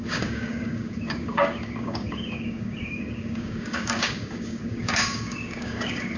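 Maytag two-stroke engine and its metal mount being shifted by hand under a washer frame during a test fit: a few scattered knocks and clicks of metal on metal and wood, the sharpest about one and a half seconds in. A steady low hum runs underneath.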